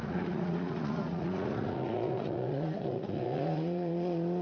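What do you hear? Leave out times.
Subaru Impreza Group N rally car's turbocharged flat-four engine approaching at speed on a gravel stage and growing louder. Its pitch rises and falls through gear changes as it passes.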